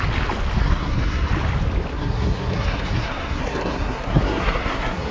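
Wind buffeting the microphone, with the wash of sea waves breaking against rocks.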